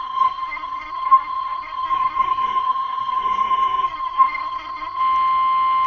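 NOAA Weather Radio warning alarm tone played through a Midland weather radio's speaker: one steady, loud, high single tone that cuts off abruptly about five and a half seconds in. The tone is the signal that a warning broadcast, here a severe thunderstorm warning, is about to follow.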